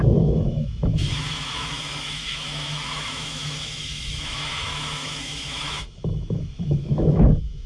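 Fanuc RoboDrill CNC mill: a steady blast hisses for about five seconds, starting and stopping abruptly, between irregular low knocks and rattles of the machine at the end of a machining operation.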